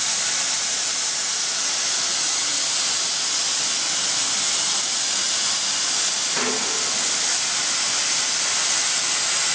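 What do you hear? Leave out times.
Plasma torch of a portable CNC plasma cutting machine cutting metal plate.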